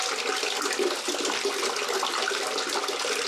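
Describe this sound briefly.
Water from a garden hose gushing straight into a toilet bowl, splashing and swirling as the bowl flushes itself down without the tank.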